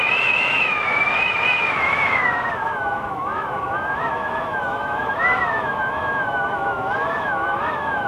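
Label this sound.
wind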